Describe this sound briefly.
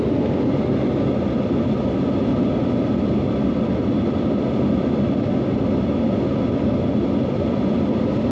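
Ram 1500 Classic pickup's engine idling steadily, heard from inside the cab. Four sharp clicks come through it as the center console lid and compartments are opened and shut.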